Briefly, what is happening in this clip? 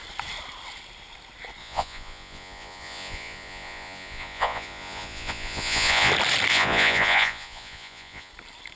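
Ocean surf sloshing and splashing around a camera held at the water's surface, with small splashes throughout.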